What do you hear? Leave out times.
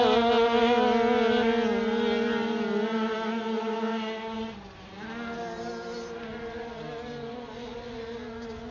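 Two 85cc two-stroke speedway bikes racing on a dirt oval, their engines held high in the revs with a steady, wavering note.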